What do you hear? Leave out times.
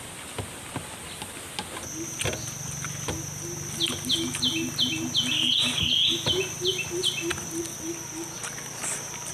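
Rural outdoor ambience.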